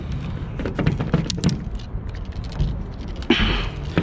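Handling noise as straps and a clamp bar are worked on a glass-carrying rack: scattered light metal clinks and knocks, with a short burst of rustling about three and a half seconds in.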